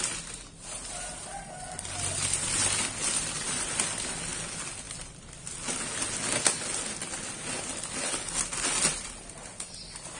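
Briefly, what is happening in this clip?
Dry alang-alang (cogon grass) rustling and a clear plastic bag crinkling as handfuls of the grass are stuffed into it, in irregular bouts of handling.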